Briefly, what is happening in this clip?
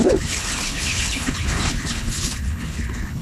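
Chickens clucking.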